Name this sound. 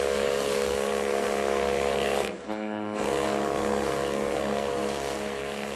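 ship horn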